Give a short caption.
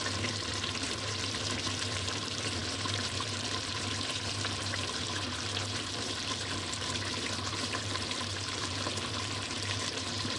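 Chicken mechado stew simmering in a stainless steel pot: a steady sizzle with fine crackling.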